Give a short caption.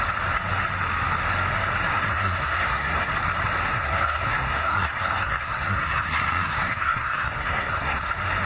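Kyosho Blizzard SR RC snowcat's dual electric motors and gear drives running steadily as it crawls through snow, recorded up close from on board, with a faint whine that wavers in pitch as the speed changes.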